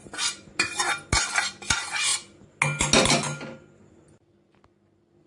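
Steel slotted spoon scraping roasted coconut and spices out of a non-stick pan into a steel mixer jar, several scrapes and clinks of metal on metal. It stops about three and a half seconds in.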